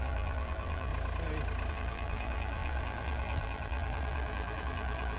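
Armoured truck's 6.4-litre turbo diesel engine idling steadily, with a single light tap about two-thirds of the way through.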